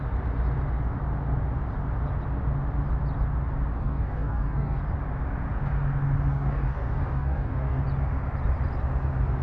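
Steady low rumble of road traffic, with a few faint high chirps here and there.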